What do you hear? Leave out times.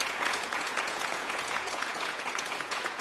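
A group of people applauding, many overlapping hand claps at a steady level.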